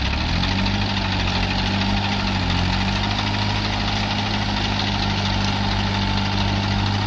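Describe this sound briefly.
Tractor diesel engine running steadily.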